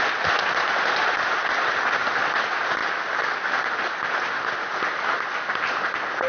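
Audience applauding in a large hall, a dense patter of many hands clapping, with a few sharp individual claps standing out, thinning out and fading near the end.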